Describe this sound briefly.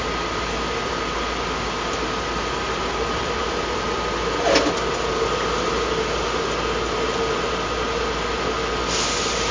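Cabin sound of a Can-Car Rail ALRV articulated streetcar running along its track: a steady rolling noise with a steady electrical hum from the drive.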